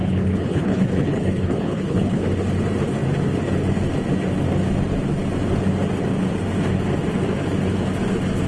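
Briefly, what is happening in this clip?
Kubota combine harvester's diesel engine running, a steady low drone mixed with the machine's mechanical clatter.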